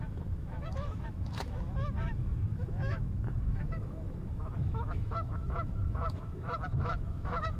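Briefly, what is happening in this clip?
Canada geese honking repeatedly over a low rumble of wind.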